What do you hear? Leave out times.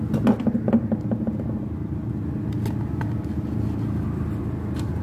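Scattered small clicks and taps of a screwdriver and screws as a sewing machine's control circuit board is screwed into its housing, over a steady low rumbling hum.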